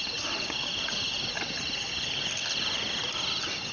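A faint chorus of night insects, crickets trilling steadily in several high, finely pulsing bands, with a few soft clicks from handling in the boat.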